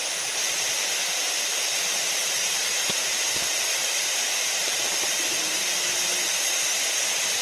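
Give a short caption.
Waterfall pouring over a rock face: a steady, unbroken rush of falling water.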